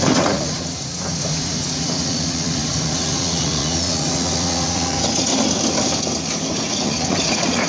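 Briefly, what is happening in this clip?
Excavator diesel engine running under hydraulic load while an ALLU screening bucket's rotating drums sift soil, with earth and stones rattling and clattering through the bucket. The noise dips briefly a few times.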